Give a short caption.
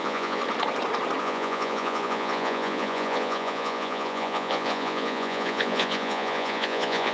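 Miniature railway train running along the track, heard from the driver's seat.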